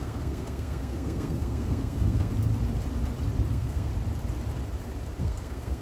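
Thunder rumbling low and rolling over steady rain, the rumble swelling about two seconds in and easing off toward the end.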